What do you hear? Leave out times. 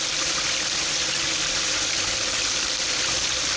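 Small stream spilling over a low weir into a shallow pool: a steady, unbroken splashing of falling water with a bright hiss.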